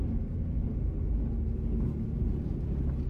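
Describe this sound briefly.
Off-road 4x4's engine and drivetrain droning inside the cabin as it drives slowly along a snowy forest track, the pitch of the drone shifting a little now and then, with a few short knocks from the rough track.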